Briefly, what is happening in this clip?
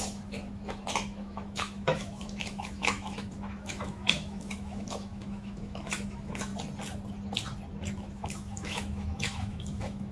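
Close-miked eating: many short, wet mouth clicks of chewing and slurping spicy fire noodles, with a steady low hum underneath.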